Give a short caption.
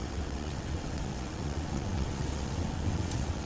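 Steady low rumble of a moving car's engine and tyres heard from inside the cabin of a 2011 Acura TSX.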